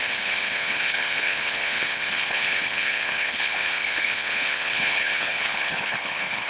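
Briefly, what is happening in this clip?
Homemade solid-fuel model rocket motor firing on a static test stand.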